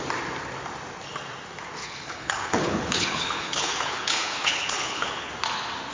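Table tennis rally: the celluloid-type ball clicks sharply off the rackets and the table in quick succession, about two hits a second, each with a short ring.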